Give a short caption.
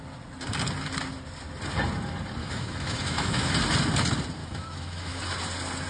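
Scrap metal crunching and clattering as a magnet grapple on a Cat MH3040 material handler bites into a scrap pile and pulls a load free.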